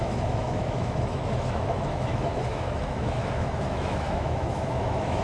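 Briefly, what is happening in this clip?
Blackpool twin-car tram running along its track, heard from inside the car: a steady rumble of wheels on rail and running gear.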